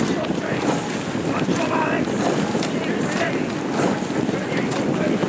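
Wind buffeting the microphone in a steady rumble, with short bursts of distant shouting now and then.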